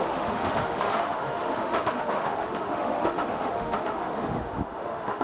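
Miniature train on 7.5-inch gauge track rolling along: a steady rumble from the wheels and open passenger cars, with scattered, irregular clicks and clacks.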